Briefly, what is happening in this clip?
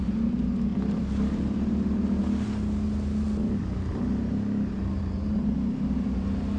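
ATV engine running steadily under way on a dirt trail, its note rising and falling a little as the throttle changes.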